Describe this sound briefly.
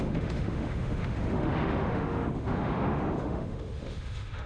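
Heavy wind buffeting on the microphone during a fast downhill ride, with a low rumble underneath.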